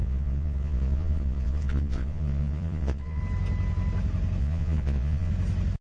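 Truck engine running, heard from inside the cab as a steady low rumble, with a few light clicks and a brief high tone about three and a half seconds in. It cuts off suddenly near the end.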